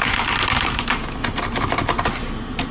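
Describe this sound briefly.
Typing on a Cherry G80-11900 keyboard with vintage Cherry MX Black linear switches and GMK keycaps. A few lone key presses lead into long runs of fast keystrokes.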